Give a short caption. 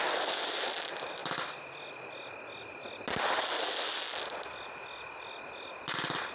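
A 500-gram consumer firework cake firing aerial shells.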